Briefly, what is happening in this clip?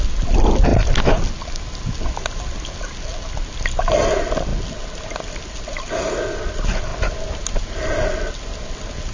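A snorkeler breathing through a snorkel tube, heard from underwater.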